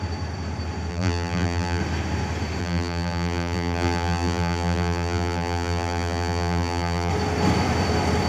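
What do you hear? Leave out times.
GMU-30 diesel-electric locomotive running light: a steady engine drone with a thin high whine over it, growing louder as the locomotive comes up close alongside.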